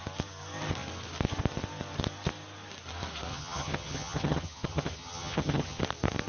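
Mitsubishi TU33 two-stroke brush cutter running at high speed with a steady high whine, its cutting head slashing through tall grass with many sharp cracks and clicks as it hits stems and debris.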